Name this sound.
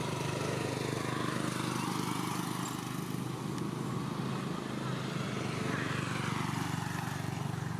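vehicle engine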